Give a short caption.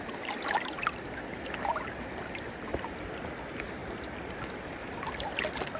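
Steady rush of flowing river water, with scattered small splashes and knocks as a rainbow trout is handled in a landing net at the water's surface.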